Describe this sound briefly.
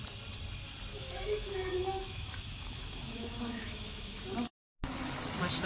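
Keema and onions frying in oil in a karahi, a steady sizzle, stirred with a wooden spatula.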